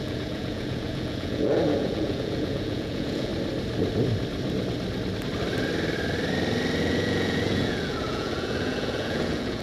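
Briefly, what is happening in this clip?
Several motorcycle engines running together at low speed, a group of bikes riding slowly in traffic, with steady road noise and a few short revs.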